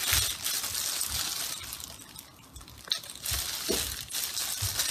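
Plastic drop sheet and disposable gloves crinkling and rustling as gloved hands squeeze tie-dye bottles onto a rubber-banded mask. Several soft low bumps from the bottles being handled, with a quieter stretch near the middle.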